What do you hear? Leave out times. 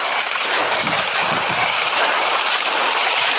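Peltonen Metsä Step forest skis sliding and scraping over snow, stride after stride, with short clicks and crunches early on that fade as the skier moves off.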